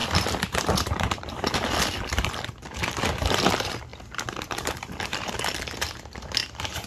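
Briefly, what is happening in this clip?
Plastic bags and packaging of craft supplies crinkling as they are rummaged through. It comes in irregular bursts.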